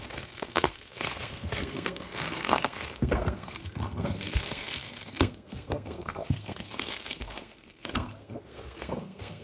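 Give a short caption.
Black plastic bin bag crinkling and crackling as it is pulled and bunched off a boxed toy.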